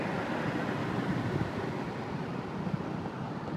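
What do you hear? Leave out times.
Road and wind noise of a car driving along, with a steady hum.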